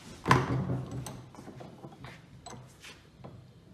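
Cast-iron bench vise being worked to clamp a wooden clothespin half: a loud metal clunk about half a second in, then several lighter clicks and knocks as the handle is turned and the jaws close on the wood.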